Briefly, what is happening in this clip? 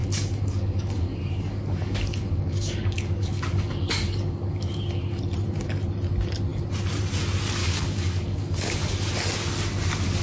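Close-up chewing and biting of crispy fried chicken, with many irregular crunchy crackles. A steady low hum runs underneath.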